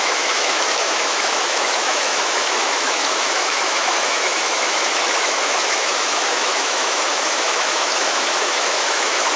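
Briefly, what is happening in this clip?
Mountain stream flowing steadily.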